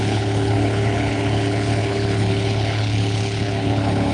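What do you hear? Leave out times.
Big mud truck engine running hard at high revs as the truck drives through a mud pit, holding a fairly steady pitch with a few small shifts.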